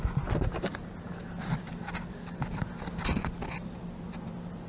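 Handling noise of light taps, clicks and scrapes on a countertop as a small camera and a plastic cup are moved about. A cluster of clicks comes in the first second and another about three and a half seconds in.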